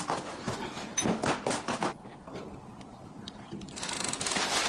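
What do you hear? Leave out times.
Pedals being fitted to an electric fat-tyre bike's crank arms.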